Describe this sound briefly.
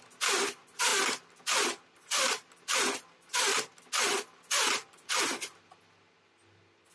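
Carriage of a Silver Reed SK830 knitting machine sliding back and forth across the needle bed.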